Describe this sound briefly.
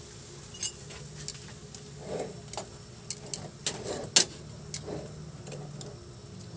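Pork chops and potato chunks sizzling steadily in a steel wok, with metal tongs clicking and scraping against the pan now and then.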